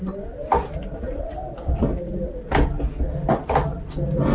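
Several light metallic clicks from a chainsaw chain being pulled and lifted along its guide bar while its tension is checked and adjusted, the loudest about two and a half seconds in.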